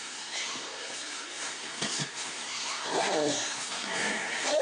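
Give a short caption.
Two short, drawn-out vocal calls.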